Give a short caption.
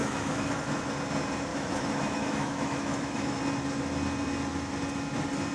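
Airliner cockpit noise just after takeoff as the aircraft climbs away: steady engine and airflow noise with a constant low hum.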